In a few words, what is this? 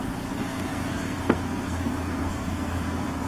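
traffic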